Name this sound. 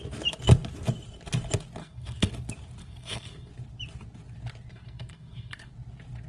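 chicks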